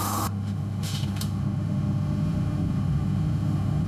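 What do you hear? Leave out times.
Airbrush hissing in short bursts over a steady motor hum.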